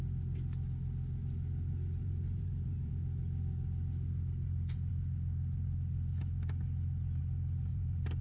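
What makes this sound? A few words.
car engine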